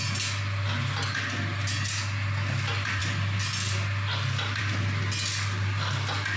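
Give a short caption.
Automatic counting and packing machine running: its vibratory bowl feeder hums steadily while small hard pieces rattle and clink in the stainless steel bowl. Regular sharp clacks come from the machine throughout.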